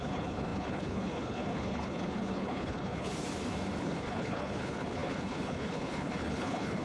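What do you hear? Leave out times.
Steady machinery noise of a powder coating line, the overhead conveyor and plant running at an even level with a few faint steady tones.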